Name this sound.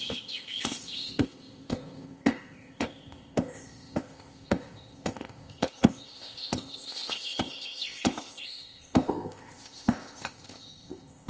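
adze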